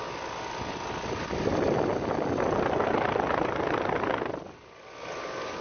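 Outdoor unit of a Trane XB13 5-ton heat pump running in cool mode: a steady hum from its Alliance scroll compressor and Genteq condenser fan. A loud rush of air swells up about one and a half seconds in and lasts about three seconds, then the sound dips suddenly for a moment before the steady hum returns.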